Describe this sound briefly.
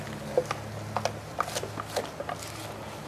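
Scattered clinks and knocks of a glass mixing bowl and rubber spatula against a stainless steel stand-mixer bowl as soft melted marshmallow is scraped out.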